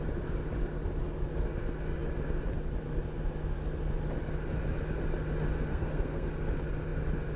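BMW K1600 inline-six touring motorcycle cruising at steady highway speed: an even engine hum under a constant rush of wind and road noise on the bike-mounted microphone.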